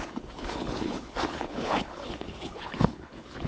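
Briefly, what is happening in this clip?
Footsteps and handling noises: irregular crunches and knocks.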